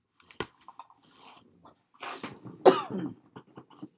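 A woman coughing: a sharp click under a second in, then a couple of harsh coughs just over two seconds in, the second the loudest.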